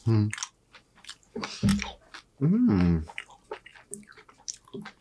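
Close-up chewing of loaded tortilla-chip nachos: wet mouth clicks and small crunches. A few short vocal sounds come through the food, with a longer one just before the middle that rises and falls in pitch.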